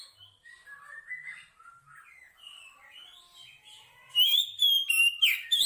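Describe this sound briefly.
Female oriental magpie-robin (kacer poci) singing a call to draw a male.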